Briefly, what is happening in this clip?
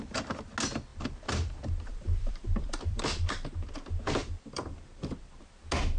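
Hard plastic shifter bezel trim panels being handled and pressed into the center console of a Jeep Cherokee XJ: irregular clicks, knocks and thumps of plastic on plastic.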